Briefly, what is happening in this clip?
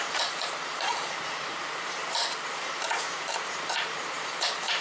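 Kitchen knife chopping onions on a wooden chopping board.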